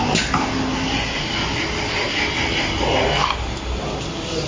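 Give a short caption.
Tabletop pneumatic screen printing machine running a print cycle: the screen frame lowers, the squeegee sweeps across and the frame lifts again. There is a steady hissing mechanical noise with several sharp clicks.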